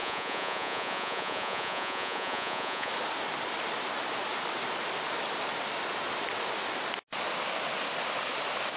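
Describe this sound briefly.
A small creek in flood, risen from a trickle to a river, rushing fast and steady through grass and brush.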